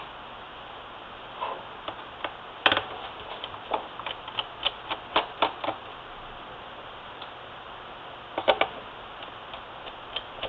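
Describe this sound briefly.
Small screwdriver clicking and scraping against screws and the plastic bottom case of a Sony Vaio VPCEB33FM laptop as its screws are taken out: light irregular clicks in clusters, with a few sharper knocks.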